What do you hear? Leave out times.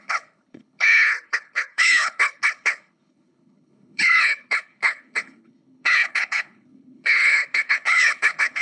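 A TurboTeal hen teal call, a duck call, blown in short runs of quick, high-pitched quacks.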